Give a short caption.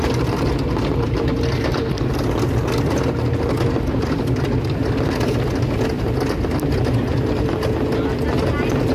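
Battery-powered electric tourist cart driving along a paved path: a steady low rumble of tyres and wind with a faint steady tone over it.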